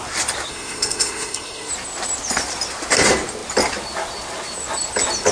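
Two Northern Inuit-type dogs play-fighting on paving stones: scattered scuffs and clicks of paws and bodies grappling, with one sudden louder burst about two and a half seconds in.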